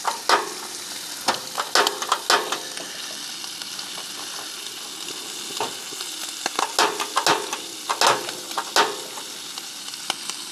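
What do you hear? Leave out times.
Bacon and diced potatoes frying in a pan, stirred and turned with a utensil.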